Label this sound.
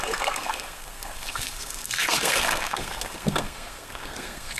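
canoe paddle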